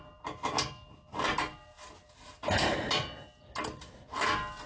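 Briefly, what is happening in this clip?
Steel adjustable wrench clinking against the exhaust particulate sensor's nut and the exhaust pipe as it is fitted and turned: repeated sharp metallic clinks, each with a brief ring, coming at irregular intervals.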